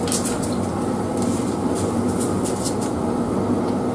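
Spring rolls frying in an electric deep fryer: a faint steady sizzle of hot oil with scattered soft crackles.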